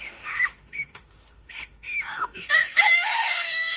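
Young chickens making short clucks and chirps as they scuffle over a caught mouse, then one long, drawn-out call about three seconds in, held at one pitch and falling slightly at the end.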